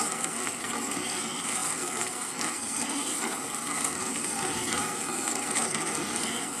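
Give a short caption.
Super 8 film projector running: a steady mechanical whirr that holds level throughout.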